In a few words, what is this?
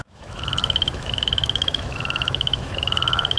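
frog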